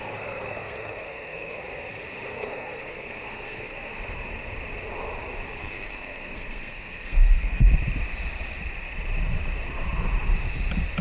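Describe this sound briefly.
Night insect chorus of crickets or katydids: a steady high trill.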